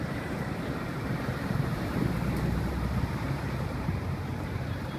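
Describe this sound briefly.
Steady, low rumbling street background noise with no distinct events.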